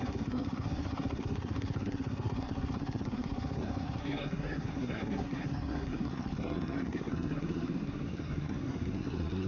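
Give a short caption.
2013 Suzuki RM-Z450's single-cylinder four-stroke engine idling steadily on the stand after a bottom-end rebuild, new transmission and valve adjustment: a nice idle.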